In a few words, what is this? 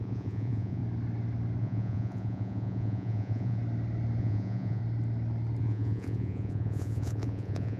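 mechanical hum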